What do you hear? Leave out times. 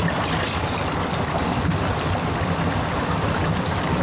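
Small stream running over rocks: a steady, gentle rush of water, with a few faint taps and knocks scattered through it.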